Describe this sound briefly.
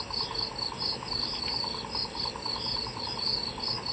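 Crickets chirping in a fast, even pulse, with a thin steady high whine behind them.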